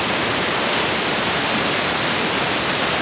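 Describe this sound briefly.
Steady, even hiss with nothing else in it: the noise floor of a silent home-movie transfer.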